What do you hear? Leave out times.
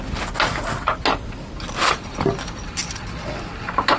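Power drill fixing steel angle brackets to a concrete floor with 10mm fixings.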